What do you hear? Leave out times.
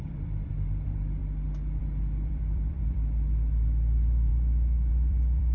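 Steady low hum inside the cabin of a Boeing 737-800 standing at the gate.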